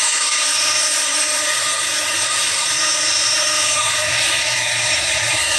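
Milwaukee 2715 M18 FUEL brushless SDS-Plus rotary hammer running free in drill mode, with no load. It gives a loud, steady motor whine at constant speed.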